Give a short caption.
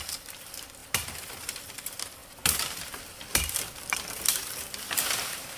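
Dry cassava stalks cracking and snapping irregularly, with rustling of brush between the snaps.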